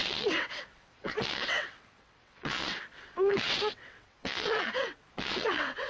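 A woman's short cries and gasps in a physical struggle, about seven in a row, each sharp and breathy with a bending pitch.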